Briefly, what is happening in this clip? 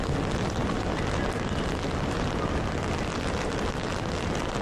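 Steady rain, a dense patter of sharp raindrop ticks, over a low, steady city traffic rumble.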